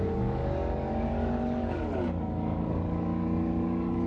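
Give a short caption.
Pickup truck engine accelerating hard, heard from inside the cab.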